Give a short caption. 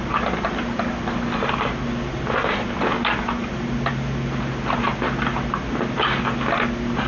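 Cardboard box being handled and its tabs and flaps worked open by hand: irregular scraping, tapping and clicking of cardboard throughout, with a low hum that comes and goes.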